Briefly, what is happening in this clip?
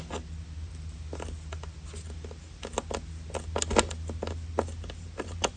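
Small screwdriver turning out the screws that hold a diecast model car to its plastic display base. It makes an irregular run of small clicks and scratches of metal on the screw heads and plastic, over a low steady hum.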